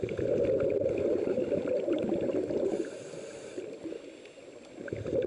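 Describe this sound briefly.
Scuba diver breathing through a regulator underwater: a short hiss with each inhale.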